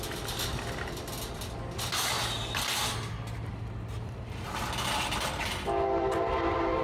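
A train horn sounds a steady blast of several tones together, starting about six seconds in. Earlier, about two and three seconds in, there are two loud scuffs of handling noise on the microphone.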